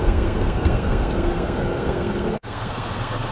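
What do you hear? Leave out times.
Engine and road rumble heard from inside a car moving slowly.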